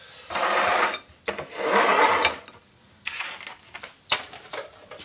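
Ceramic bowls scraped across a stainless-steel counter as they are moved: two scrapes of about a second each, then a few light knocks of dishes set down.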